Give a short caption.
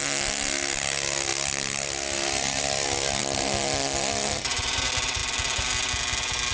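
Small engines of an RC mini pulling tractor running hard as it pulls a weighted sled, the pitch stepping up and down.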